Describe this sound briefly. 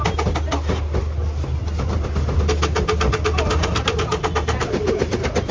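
An engine running steadily at idle, with a rapid, even ticking over a low hum.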